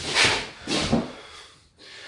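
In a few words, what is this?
breathing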